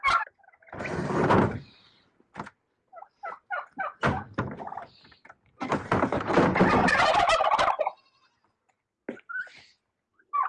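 Domestic turkeys gobbling in loud rattling calls, the longest about five and a half to eight seconds in, with short clicks and knocks near the start.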